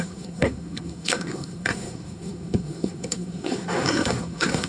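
Several short, sharp clicks and taps at irregular intervals as a rubber stamp is inked on an ink pad and pressed onto card. A faint low steady hum runs underneath.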